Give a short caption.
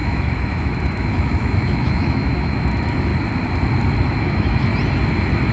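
Distant freight train rolling away, a low steady rumble.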